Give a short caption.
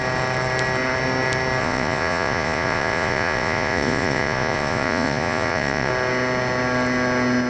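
Electric motor and propeller of an EP Falcon 3 radio-controlled model plane, heard close up from a camera on board, running at a steady high whine with air rushing past.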